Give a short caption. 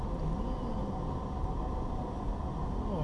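A car driving, its engine and road noise heard from inside the cabin as a steady rumble.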